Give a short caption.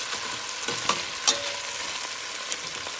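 Browned chicken drumsticks sizzling in hot oil in a stainless steel pot, a steady hiss, with scattered sharp clicks and knocks as more drumsticks are set in against the metal.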